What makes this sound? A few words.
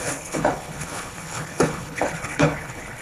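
spatula stirring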